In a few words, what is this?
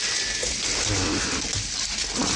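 plastic film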